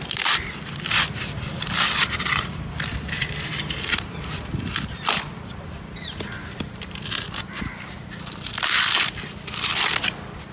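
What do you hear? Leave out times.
Dry coconut husk being ripped off by hand on an upright iron bar (palugu) fixed in the ground: repeated rasping tears of coconut fibre, one after another.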